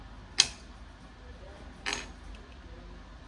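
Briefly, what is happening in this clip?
A few light, sharp taps and clicks from a pencil and paper being handled at a hard tabletop during drawing.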